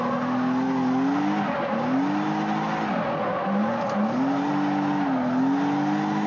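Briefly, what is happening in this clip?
A 1997 BMW E36 M3's straight-six engine revving hard through a drift run.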